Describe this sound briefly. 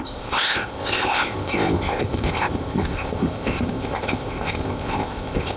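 Whisk stirring dry flour, almond powder and powdered sugar in a glass bowl: faint, irregular scrapes and light taps of the wires against the glass and through the powder.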